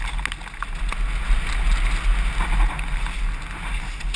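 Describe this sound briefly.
Mountain bike descending a rough, muddy gravel trail: wind buffeting the helmet camera's microphone over a steady rumble of tyres on the ground, with scattered sharp clicks and knocks from the bike over bumps.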